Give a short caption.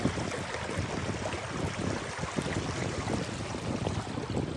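Shallow stream water flowing steadily around and between stone stepping stones.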